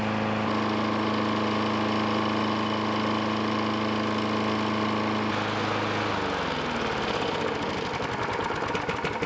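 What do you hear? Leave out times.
Lawn mower's small single-cylinder engine running on gasoline vapor drawn through a hose from a bubbling fuel container. Its speed sags and picks back up several times as the vapor/air mix is set at the intake.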